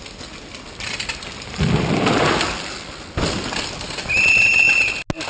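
Downhill mountain bike passing on a dirt trail, a rush of tyre noise that swells and fades. Then one steady, high whistle blast of about a second, and a sharp click near the end.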